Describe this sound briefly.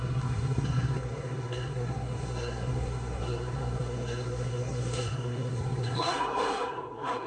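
An EMD F40PH diesel locomotive runs with a steady heavy drone as it approaches with its passenger train.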